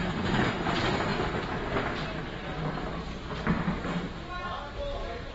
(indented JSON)
{
  "title": "Futai St., Taishan Dist., New Taipei City - walking in the Street",
  "date": "2017-05-06 05:37:00",
  "description": "bird sound, Traffic sound, Preparing for market operation, Traditional market",
  "latitude": "25.06",
  "longitude": "121.43",
  "altitude": "13",
  "timezone": "Asia/Taipei"
}